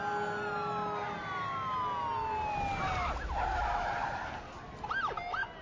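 Several police car sirens wailing at once, their tones overlapping and slowly falling in pitch. A louder low rumble comes in about three seconds in, and a few short siren whoops sound near the end.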